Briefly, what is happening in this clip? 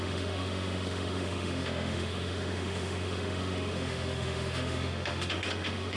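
Case backhoe loader's diesel engine running steadily under working load, its note rising and falling a little as the hydraulics work. Several clusters of sharp cracks and scrapes as the bucket tears through brush and branches and scrapes the bank.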